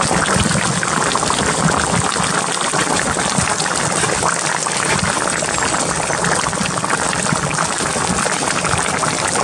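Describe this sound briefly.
Tomato sauce with chicken and vegetables boiling in a frying pan over a campfire: a steady bubbling.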